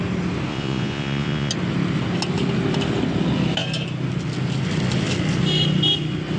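Steady low rumble of road traffic, with a run of light metal clinks from spoons against steel plates and bowls through the middle, a few ringing briefly.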